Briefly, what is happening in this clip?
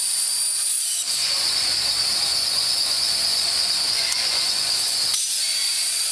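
CNC plasma cutting torch cutting slots in 4-inch square steel tube.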